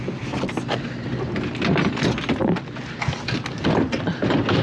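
A dishwasher being tipped over and turned on concrete: a run of scrapes, knocks and rattles from its cabinet, loudest in the second half.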